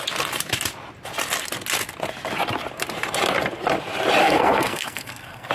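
Clear plastic packaging bags crinkling and rustling as kit parts are handled and taken out of a cardboard box, in short irregular bursts.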